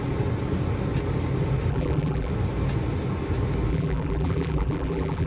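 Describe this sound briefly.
Steady low background hum and noise, with a few faint clicks scattered through it.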